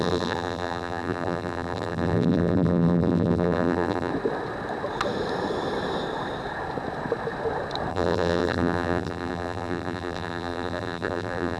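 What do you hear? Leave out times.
Scuba diver breathing through a regulator underwater.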